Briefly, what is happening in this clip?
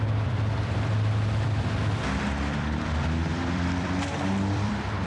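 Steady rush of creek water over rocks.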